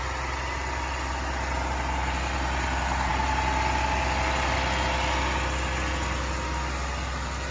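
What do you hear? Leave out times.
International DT466 7.6-litre inline-six diesel running steadily at idle.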